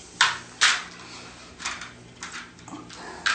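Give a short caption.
Irregular clicking and clattering of small plastic HO slot cars and track as they are handled and nudged along the track, over a faint steady low hum.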